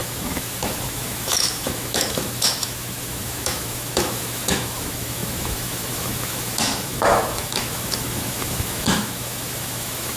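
Casino chips clacking together as they are picked up and stacked by hand on a craps table: about a dozen sharp clicks at irregular intervals, each with a brief high ring.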